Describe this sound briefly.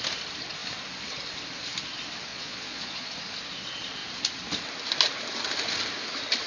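Wood fire burning in a clay stove, with scattered sharp crackles and pops over a steady hiss. Later comes rustling and knocking from handling leaves and a basket.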